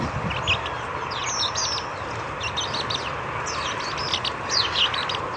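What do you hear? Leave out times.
Small garden songbirds chirping and calling, many short high calls scattered throughout, over a steady faint background noise.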